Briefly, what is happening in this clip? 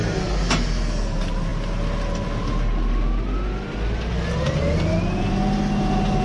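Tractor diesel engine heard from inside the cab, working hard pulling a disc harrow through wet mud.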